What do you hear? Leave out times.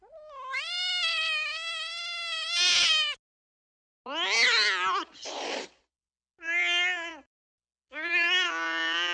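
Domestic cat meowing.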